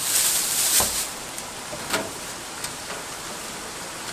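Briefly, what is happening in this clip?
Metal trays and pans clanking and knocking on a stainless steel stall counter as food is set out, over a steady hiss.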